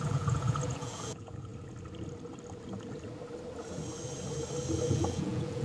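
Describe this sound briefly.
Scuba diver breathing through a regulator underwater.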